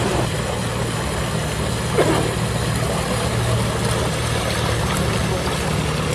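Boat engine running with a steady low hum, heard from on board a boat under way. A short, sharp sound stands out about two seconds in.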